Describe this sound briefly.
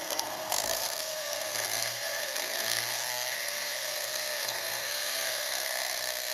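A slot car's small electric motor spins the plastic rear wheel while a knife blade is held against it, shaving the wheel true.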